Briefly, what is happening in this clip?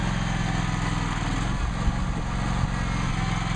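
John Deere X300 lawn tractor engine running steadily while the front shovel scrapes and pushes soil.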